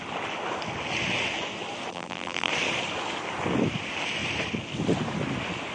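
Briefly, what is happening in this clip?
Wind blowing across the microphone on a beach.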